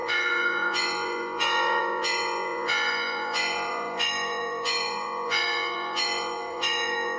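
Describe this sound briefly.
Orthodox church bells ringing a continuous peal.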